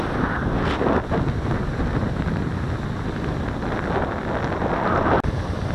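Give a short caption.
Strong onshore wind buffeting the microphone in gusts, over the steady wash of surf breaking on the beach.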